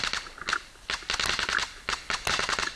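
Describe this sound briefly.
Pump-action paintball markers firing on the field.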